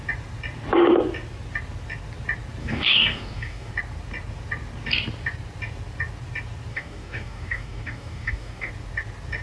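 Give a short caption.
A clock ticking steadily and quickly.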